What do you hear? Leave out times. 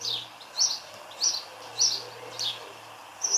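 House sparrow chirping: clusters of short, sharp cheeps repeated throughout.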